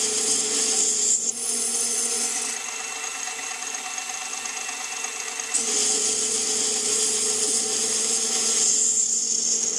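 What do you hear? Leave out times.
Small metal lathe turning aluminium bar stock: the motor runs with a steady whine and the tool cutting the spinning blank adds a bright hiss, in two long cuts with a lighter spell between them.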